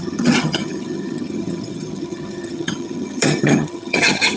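A few faint clinks and taps of a steel spoon as mushroom filling is spooned onto an omelette in a dosa pan. One comes about half a second in and a small cluster comes near the end.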